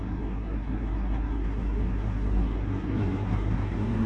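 Class 43 diesel power car of an InterCity 125 high speed train running as the train pulls into the platform. Its steady engine drone grows gradually louder as it approaches.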